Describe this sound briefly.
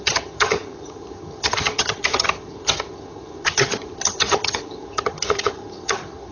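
Typing on a Havit tenkeyless mechanical keyboard with clicky blue switches and foam added inside the case. Runs of sharp key clicks come in irregular bursts with short pauses between them.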